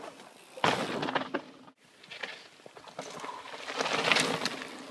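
A mountain bike riding past on a dirt forest trail, its tyres crunching over dirt and loose stones. One loud pass starts suddenly about half a second in and cuts off shortly after; a second pass swells to its loudest past three and a half seconds in, then fades away.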